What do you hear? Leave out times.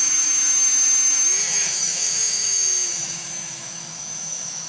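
Align T-Rex 450 Pro electric RC helicopter hovering low.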